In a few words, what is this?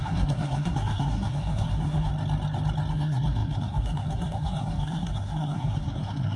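motorboat engine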